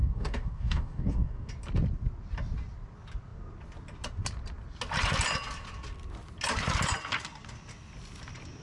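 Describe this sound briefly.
Small single-cylinder gasoline engine on a pressure washer being pull-started over and over, about a dozen quick yanks of the recoil cord in groups. The engine turns over on each pull but does not keep running: it has not yet fired up after sitting for years with old fuel and a freshly cleaned carburettor.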